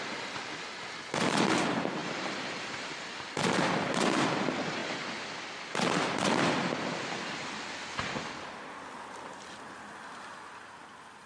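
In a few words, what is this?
fireworks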